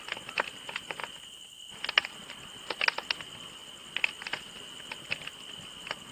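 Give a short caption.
Wood campfire crackling: logs burning with irregular sharp pops and snaps over a steady hiss.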